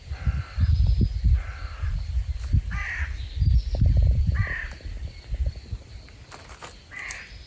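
A crow cawing about five times, the harsh calls unevenly spaced, over the low rumble of wind gusting on the microphone.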